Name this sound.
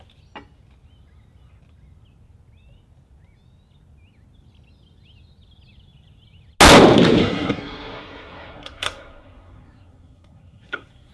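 rifle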